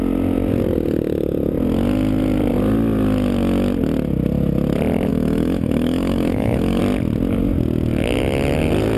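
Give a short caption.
Dirt bike engine revving up and down again and again as the rider accelerates and eases off.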